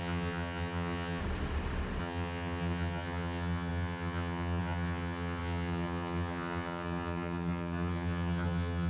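Steady low rumble of a stationary passenger train idling at the platform, with a few faint clicks about three and five seconds in.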